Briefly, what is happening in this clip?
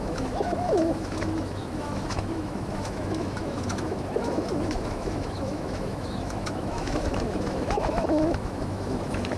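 Pigeons cooing repeatedly, low throaty calls rising and falling in pitch.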